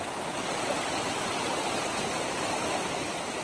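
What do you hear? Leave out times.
Shallow stream rushing and splashing over rocks, a steady, even water noise.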